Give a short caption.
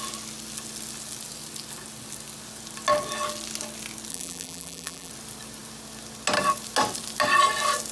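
Brussels sprouts sizzling in a skillet while a spatula scoops them out.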